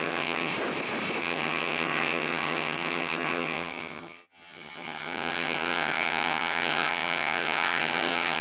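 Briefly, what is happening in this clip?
Airliner jet engines running.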